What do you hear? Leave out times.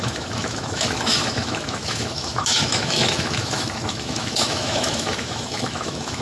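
Pots boiling on a stove top, a steady bubbling hiss, with scattered sharp clicks and taps as utensils knock against the steel pans and tray.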